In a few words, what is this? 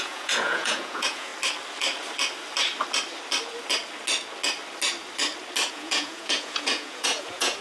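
ticking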